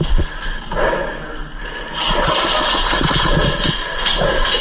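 Airsoft guns firing: a few sharp cracks in the first second, then a denser, irregular run of them through the second half.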